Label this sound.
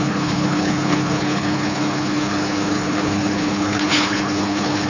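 machine hum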